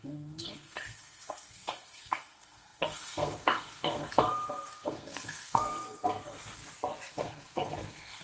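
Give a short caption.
A spatula stirring and scraping sliced red onions as they fry in oil in a metal wok: quick irregular taps and scrapes against the pan, some of them ringing briefly, over a faint sizzle.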